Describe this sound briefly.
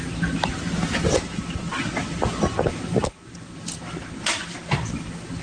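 Cardboard box scraping and rustling against a table as a cat shifts about with its head inside it, with irregular small knocks and clicks.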